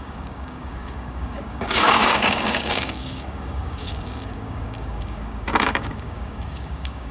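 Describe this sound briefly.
Small pebbles clicking and rattling together in the hands as they are picked up and pressed into place one by one as a top dressing.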